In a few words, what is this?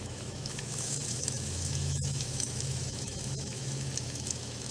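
frying oil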